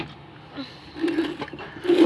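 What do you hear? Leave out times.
Handling noise: a sleeve brushing and rubbing against the phone as an arm reaches across it.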